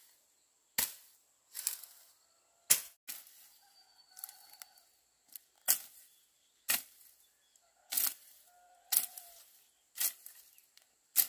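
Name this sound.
brush cutting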